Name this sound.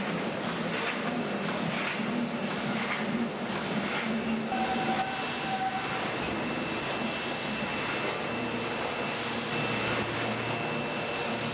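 die cutter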